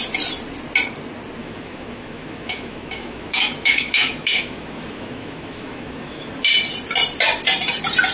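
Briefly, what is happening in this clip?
A spoon beating raw eggs in a stainless steel bowl, clinking rapidly against the metal. The strokes come in spells.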